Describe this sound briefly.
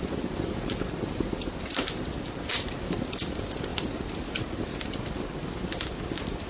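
Wood campfire crackling, with irregular sharp pops over a soft low hiss. A few pops stand out louder.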